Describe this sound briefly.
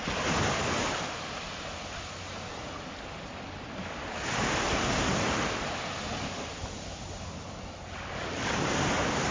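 Small sea waves breaking and washing up onto a sandy beach at the water's edge.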